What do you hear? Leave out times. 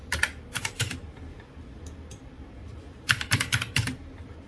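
Scattered clicks from a computer keyboard and mouse.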